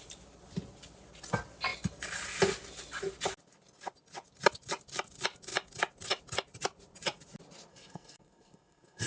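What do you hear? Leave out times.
A chef's knife chopping an onion on a wooden cutting board.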